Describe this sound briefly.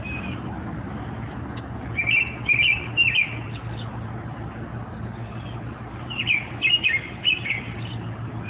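Songbirds singing.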